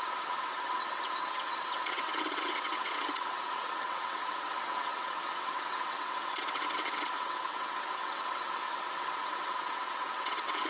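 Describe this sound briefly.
A steady chorus of summer insects: an unbroken high-pitched drone.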